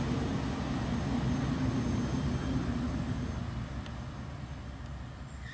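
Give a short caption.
KiwiRail DL-class diesel-electric locomotive running, its engine rumble growing steadily as it approaches.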